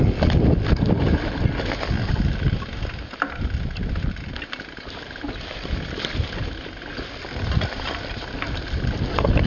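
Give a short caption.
Mountain bike riding down a rough dirt singletrack: tyres rumbling over dirt and stones, with scattered clicks and knocks from the bike rattling over bumps, and wind on the microphone.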